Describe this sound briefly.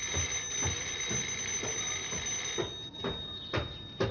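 Old-fashioned telephone bell ringing in long rings.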